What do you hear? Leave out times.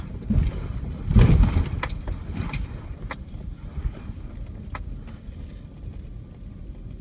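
A vehicle's cabin noise on a rough dirt trail: a low rumble of engine and tyres.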